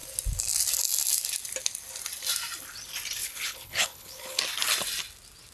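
Minari jeon (Korean water dropwort pancakes) frying in oil in a pan, sizzling and crackling. The sizzle drops away about five seconds in.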